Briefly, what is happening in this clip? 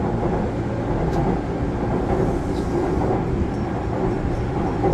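Seoul Metro Line 2 subway train running across a river bridge: a steady rumble of wheels on rails.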